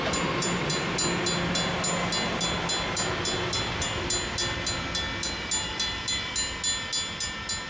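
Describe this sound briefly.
Passenger coaches of an AMT commuter train rolling past close by, with a steady rumble and clatter of wheels on the rails.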